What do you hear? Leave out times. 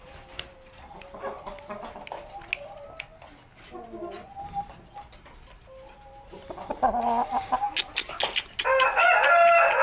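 Chickens clucking.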